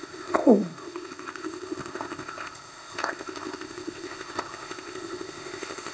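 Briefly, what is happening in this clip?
Underwater sound.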